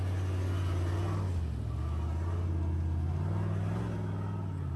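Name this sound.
vehicle engine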